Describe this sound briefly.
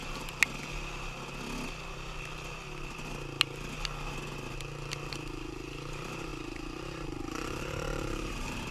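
KTM dirt bike engine running steadily under throttle on a rough dirt track.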